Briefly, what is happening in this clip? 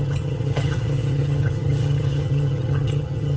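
A steady low hum fills the room while a person chews a mouthful of smoked fish.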